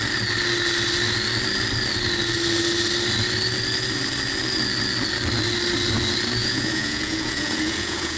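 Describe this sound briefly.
Racing jet boat's General Electric helicopter gas-turbine engine running at speed: a loud, steady turbine whine whose pitch wavers gently up and down as the throttle changes, over a steady rushing noise.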